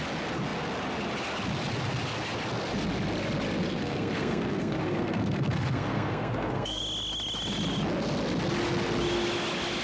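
A dense, continuous rumbling roar from a layered war-storm soundscape, with a few slow falling whistles in the middle. About six and a half seconds in, a high steady ringing tone comes in and sounds again near the end.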